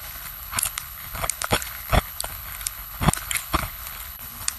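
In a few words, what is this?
cutlery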